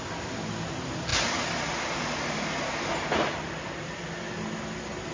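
Industrial thermoforming machine running through a forming cycle, with a steady mechanical noise and two sudden loud bursts about two seconds apart.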